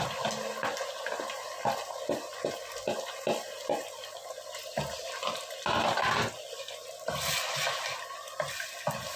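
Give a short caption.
Raw eggs sizzling as they fry in a hot stainless steel pot over softened onions.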